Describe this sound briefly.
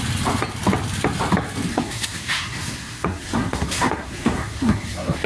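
Heavy butcher's cleaver chopping goat meat into pieces on a wooden chopping block.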